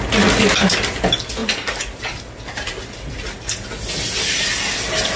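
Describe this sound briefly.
Light clicks and taps of chopsticks and tableware against dishes and bowls.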